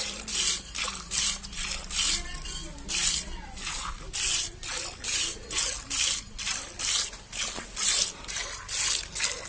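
Milk squirting by hand from a cow's teats into a steel pail: short hissing jets in a steady rhythm, about two a second, one with each pull.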